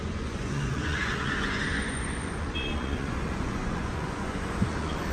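Road traffic: a steady hum of passing cars, one louder rush of tyre noise between about a half and two and a half seconds in, and a single short knock near the end.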